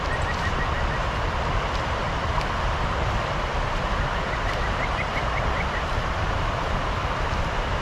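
Steady rush of a shallow, rocky river running beside the path, with a low rumble of wind on the microphone. Twice a quick run of high chirps, once just after the start and again about four and a half seconds in, rising a little the second time.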